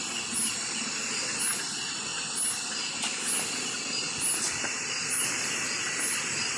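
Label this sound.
cricket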